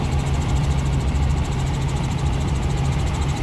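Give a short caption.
Helicopter in flight, heard from inside the cabin: a loud, steady low hum of the rotor and engine that holds constant without change.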